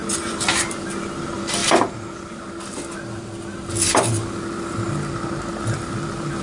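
Long wooden cooking chopsticks setting fried pieces onto a ceramic plate: a few light taps, then two sharp clacks about two seconds apart, over a faint steady hum.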